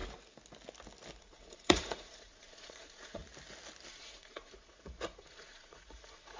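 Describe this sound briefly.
Cellophane shrink wrap being torn and crinkled off a cardboard hobby box of trading cards, by hand.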